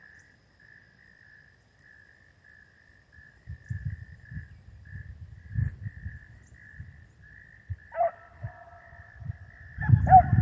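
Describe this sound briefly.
A pack of beagles baying in the distance as they run a rabbit's track.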